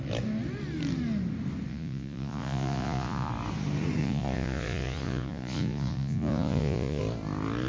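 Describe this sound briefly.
Motocross dirt bike engines revving and accelerating, their pitch rising and falling over and over with gear changes and throttle.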